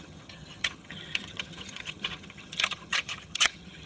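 Wood fire crackling in the base of a Kelly kettle (rocket-style storm kettle), with irregular sharp snaps and pops, the loudest about three and a half seconds in.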